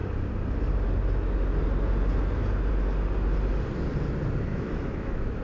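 Riding noise from a Yamaha NMAX 155 scooter in traffic: a steady mix of engine, tyre and wind noise, with the deep rumble easing about three and a half seconds in.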